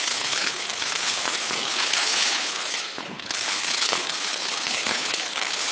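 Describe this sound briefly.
Fireworks going off without a break.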